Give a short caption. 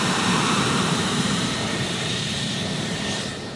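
F-16 Fighting Falcon's jet engine at taxi power: a high whine over a steady rush of noise as the fighter taxis past.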